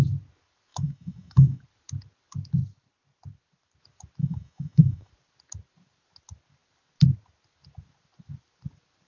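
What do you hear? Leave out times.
Irregular clicks and soft taps from writing by hand on a computer whiteboard.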